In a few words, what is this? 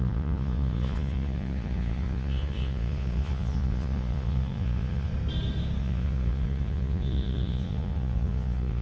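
tractor engine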